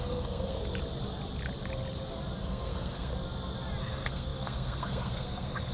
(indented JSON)
{
  "title": "冬山河青龍岸, Yilan County - River Sound",
  "date": "2014-07-29 10:20:00",
  "description": "River Sound, Traffic Sound, Opposite the tourist area of sound, Birdsong sound, Cicadas sound, Hot weather\nZoom H6 MS+ Rode NT4",
  "latitude": "24.67",
  "longitude": "121.81",
  "timezone": "Asia/Taipei"
}